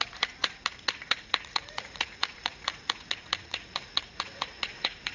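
A fast, even rhythm of sharp percussive claps, about five a second, over a faint steady high tone.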